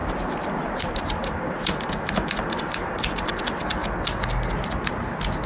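Small, irregular plastic clicks and ticks as fingers work grease into the Honda VFR800's opened left-hand handlebar switchgear and move its switch parts, over a faint background hiss.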